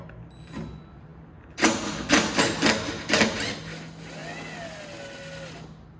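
Cordless power driver backing out a window-track screw in a steel car door, with no penetrant on the old, dry hardware: a burst of about six loud sharp knocks about one and a half seconds in as it works the screw loose, then the motor whirring steadily, its pitch rising and falling, as the screw spins out.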